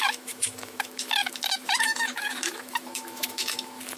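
Many short clinks and taps of small cups and glass carafes being handled on a table, with small splashes of coffee being poured, under a faint steady hum.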